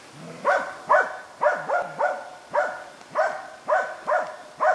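A dog barking over and over at a moose, about two barks a second, starting just under a second in: a dog baying to hold the moose.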